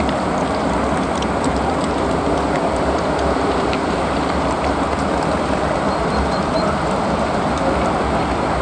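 TE33A diesel-electric locomotive, its GE Evolution V12 diesel running in a steady rumble as it rolls slowly in, with faint scattered clicks over it.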